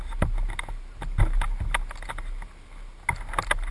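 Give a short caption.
Handling noise on a camera mounted on a model airplane: irregular knocks and scrapes over a low rumble as the plane is gripped and moved. The propeller is stopped and there is no engine sound.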